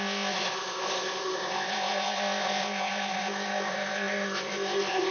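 Small battery-powered electric motor spinning the propeller of a model hovercraft, running at a steady speed: a constant hum at one pitch over a hiss of blown air.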